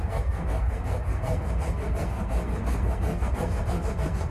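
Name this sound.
hand saw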